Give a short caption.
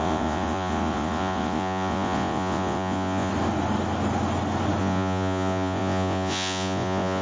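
Class 43 power car of an InterCity 125 (HST) running its diesel engine as the train draws slowly along the platform, growing louder as the power car comes close.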